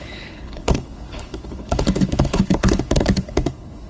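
Computer keyboard typing: a single keystroke about a second in, then a quick run of keystrokes lasting a little under two seconds as a short terminal command is typed.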